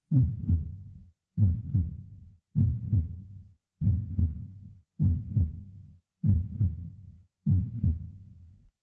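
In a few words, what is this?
sound effect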